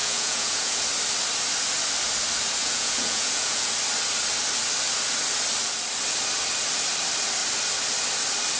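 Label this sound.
turbine sprayer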